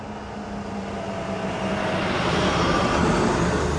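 Car driving, a steady low engine hum with road noise that grows gradually louder.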